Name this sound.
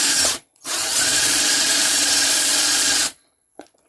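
cordless drill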